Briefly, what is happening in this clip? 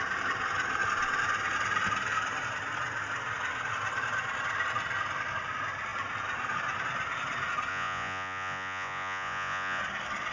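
An OO gauge Bachmann Class 47 model's DCC sound decoder plays a Class 47 diesel engine under power through the model's small loudspeaker.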